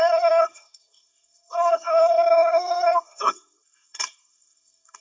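A man shouting two long, drawn-out drill commands to a rifle guard, each held on one steady pitch, the second longer than the first. A single sharp crack comes about four seconds in.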